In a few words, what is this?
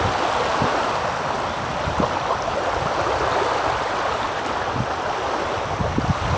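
waves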